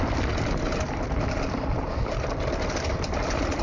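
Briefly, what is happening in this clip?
Mountain bike ridden down a rooty dirt forest trail.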